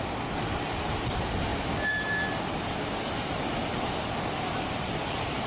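Steady rushing noise of a wave pool's churning, whitecapped water, with one short high tone a little over one and a half seconds in.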